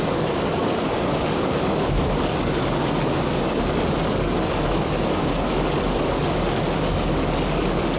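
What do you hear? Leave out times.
A steady rushing noise, like rain.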